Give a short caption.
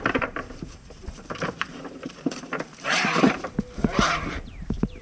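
A weighted cast net is thrown and lands over a great blue heron.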